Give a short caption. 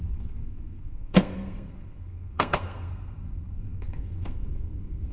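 Sharp mechanical clunks and clicks of morgue equipment being handled.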